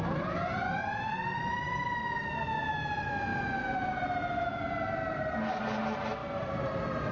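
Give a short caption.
Fire apparatus sirens wailing in slow sweeps. One wail slides down.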